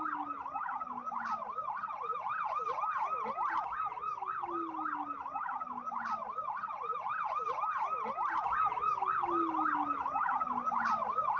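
Emergency vehicle siren on a rapid yelp, about four quick rising-and-falling sweeps a second, growing louder toward the end. A lower tone slides slowly downward underneath every few seconds.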